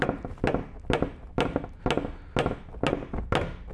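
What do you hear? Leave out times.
Hammer striking a large flathead screwdriver used as a punch, metal on metal, to drive the front passenger CV axle's inner joint out of a BMW F30's front differential.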